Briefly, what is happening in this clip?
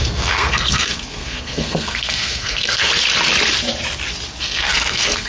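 Large soaked sponges squeezed by hand in a stainless steel basin of sudsy water: wet squishing and water trickling and splashing back into the basin.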